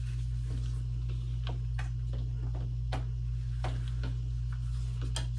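Irregular light clicks and taps as a bent glass tube is handled and pushed into rubber siphon tubing, over a steady low hum.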